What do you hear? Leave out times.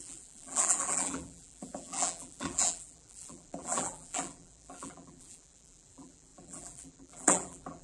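Metal spatula scraping and knocking against a metal kadai as thick carrot halwa is stirred. The strokes are irregular.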